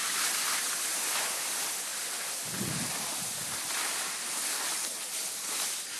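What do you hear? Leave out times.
Skis hissing over packed snow during a downhill run, mixed with wind rushing across the phone's microphone; the hiss swells and eases.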